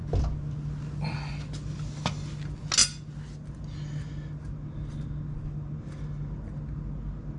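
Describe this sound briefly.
A plastic threaded grease cap on a trailer wheel hub being gripped with pliers and unscrewed by hand: scattered clicks and scrapes.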